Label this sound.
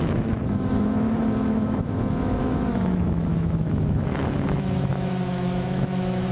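drone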